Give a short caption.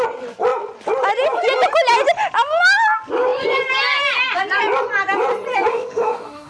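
A dog barking and yelping.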